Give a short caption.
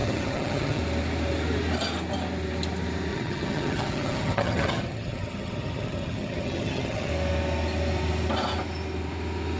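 Hydraulic excavator's diesel engine running steadily, with scattered sharp clanks and knocks as its bucket works through rock and gravel.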